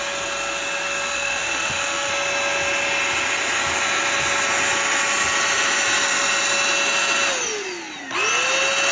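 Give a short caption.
Bissell CrossWave Pet Premier wet-dry vacuum running steadily with a high motor whine as it cleans a hardwood floor.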